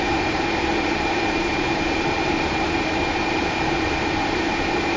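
Steady fan-like machine hum and hiss, with a constant low hum and a thin, steady high whine.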